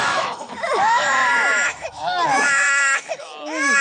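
An infant crying: a string of high, wavering cries, each about a second long, with short breaks for breath.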